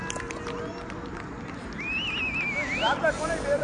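Players' voices calling across an open cricket field, with a high, wavering call about two seconds in and more shouts near the end, over steady outdoor background noise.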